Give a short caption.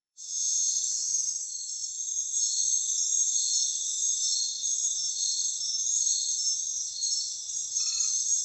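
Dense chorus of night insects.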